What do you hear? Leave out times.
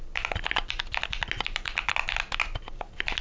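Typing on an Epomaker GK68XS 65% mechanical keyboard with Akko CS Blue tactile switches and Akko ASA keycaps.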